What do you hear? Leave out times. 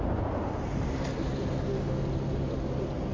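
Road traffic on a city street: cars driving past with a steady rumble of engines and tyres.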